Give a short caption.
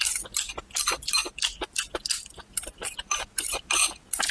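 Close-miked eating: wet chewing and lip smacks on stir-fried bamboo shoots and cured pork, with chopsticks clicking and scraping on a ceramic plate. A dense, uneven run of sharp clicks.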